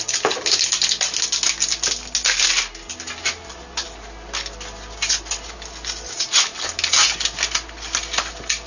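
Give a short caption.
Cardboard blind-box packaging being cut open with scissors and handled, a dense run of small crackles, snips and clicks as the box is torn and a hollow plastic toy carrier is pulled out and turned in the hands.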